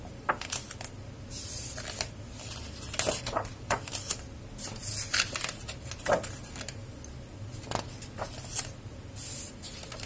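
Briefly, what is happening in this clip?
Pages of a large hardcover picture book being turned and handled: paper swishes, rustles and light taps and clicks, scattered irregularly.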